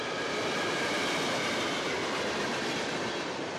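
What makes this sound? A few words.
freight train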